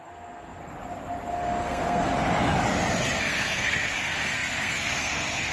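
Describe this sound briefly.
InterCity 225 express (Class 91 electric locomotive with Mk4 coaches) passing through the station at speed.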